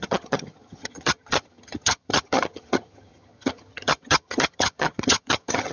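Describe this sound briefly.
Pneumatic nail gun firing, dozens of sharp shots in quick runs as the sides of a small wooden box are nailed together.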